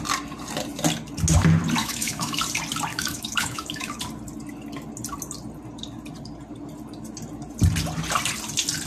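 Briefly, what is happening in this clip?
Water splashing and trickling in a kitchen sink in spells as a whole fish is gutted and rinsed by hand, with a few sharp knocks against the sink or basin.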